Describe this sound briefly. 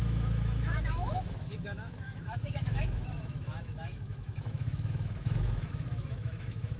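Steady low engine and road rumble of a moving vehicle, heard from on board.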